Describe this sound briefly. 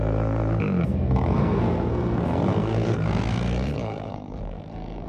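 Sport ATV engine held at a steady high rev.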